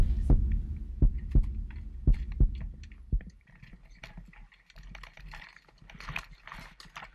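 Deep double thumps like a heartbeat, about once a second, from the soundtrack, stopping about three seconds in. After that comes the fainter rattle and crunch of a mountain bike rolling over a rocky dirt trail.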